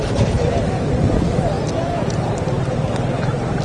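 Crowd of spectators murmuring and chattering, scattered voices with no single one standing out, over a steady low rumble.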